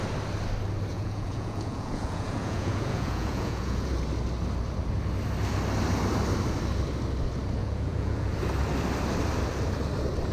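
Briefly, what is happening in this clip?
Small river waves washing and splashing against the riprap rocks at the water's edge, the noise swelling and easing as each wave comes in, over a steady low rumble.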